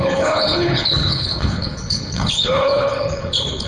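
A basketball bouncing on a hardwood gym floor during play, with sharp impacts scattered through, echoing in a large hall. Players' voices call out twice, the second time longer.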